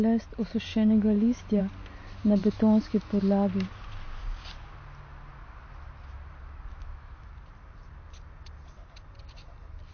v hladu jutra visokega poletja
molčečnost, ki prerašča v tišino
tišina betonskih plošč
30. junij 2013
šelest osušenega listja na betonski podlagi